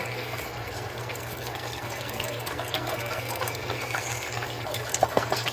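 Taquitos deep-frying in a pot of hot oil: a steady crackling sizzle, with sharper pops and clicks near the end.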